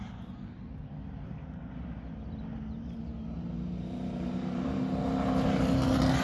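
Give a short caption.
Dirt-track race cars with Ford 302 small-block V8 engines pass one after another at full throttle. Each engine note swells and falls away as the car goes by, in several separate passes with quieter gaps between them.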